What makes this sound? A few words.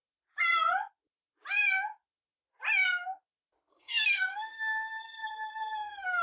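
kitten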